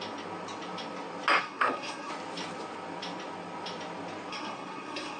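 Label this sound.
plate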